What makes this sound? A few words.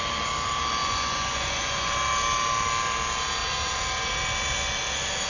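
electric motor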